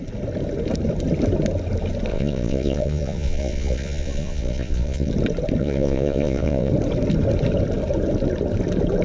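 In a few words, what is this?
underwater ambience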